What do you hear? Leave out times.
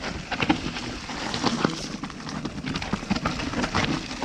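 Mountain bike riding fast down a rocky singletrack: tyres crackling over stones and gravel, with irregular knocks and rattles from the bike over bumps, under a steady low rumble.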